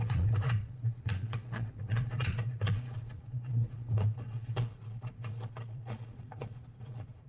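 Irregular small clicks and rattles of a braided stainless-steel supply hose being handled and its coupling nut threaded by hand onto the faucet's cold-water inlet, over a steady low hum.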